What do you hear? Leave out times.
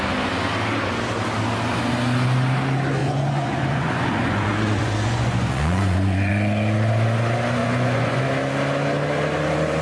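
Several cars' engines and exhausts in turn, each driving past and accelerating.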